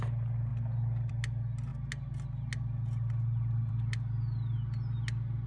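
A long-neck utility lighter sparked again and again inside a bee smoker's pine shavings to relight the tinder: several sharp clicks, about a second apart, over a steady low mechanical hum.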